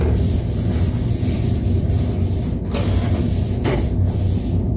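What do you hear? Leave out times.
Cloth wiping back and forth across a wooden tabletop, a steady rubbing.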